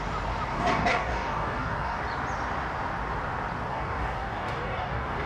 evening city ambience from the highest point in the city